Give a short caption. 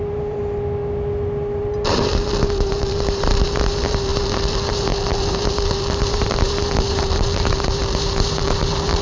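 Stick (SMAW) welding arc from a 7018 electrode laying the final cap bead on half-inch steel plate.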